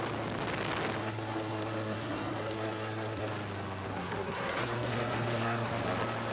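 Airboat engine and air propeller running at speed over open water, a loud steady drone.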